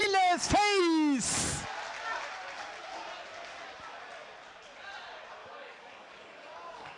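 A man's excited Swedish race commentary for about a second and a half, then a faint, even background hiss that slowly fades, with no distinct sound in it.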